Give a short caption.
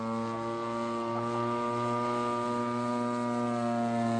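Engine and propeller of a radio-controlled Curtiss Jenny model biplane in flight: a steady droning note whose pitch sags a little mid-way.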